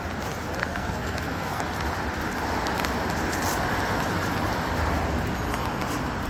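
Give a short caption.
City street traffic.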